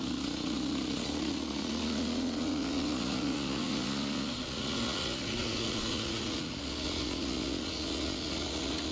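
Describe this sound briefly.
Dirt bike engine running as it is ridden, its revs rising and falling continually with the throttle, under a steady rushing noise.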